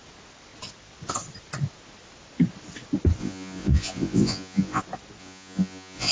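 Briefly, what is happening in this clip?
Scattered, irregular clicks and soft knocks of someone working at a computer, over near-silent room tone.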